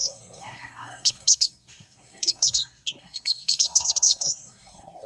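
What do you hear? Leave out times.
Olive-backed sunbird (sogon) singing: bursts of rapid, high 'cuit cuit' chirps, with short pauses between bursts.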